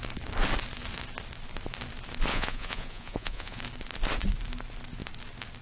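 Crackling static with many scattered clicks and a low steady hum, surging up and down in loudness: the tape-noise sound of an old VHS-style playback.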